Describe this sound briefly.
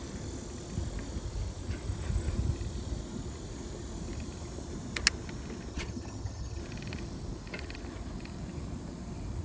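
Bicycle rolling along a paved trail.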